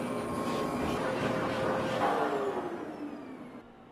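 Red canister vacuum cleaner running on carpet, then switched off about two seconds in: its motor whine falls in pitch and fades as it spins down.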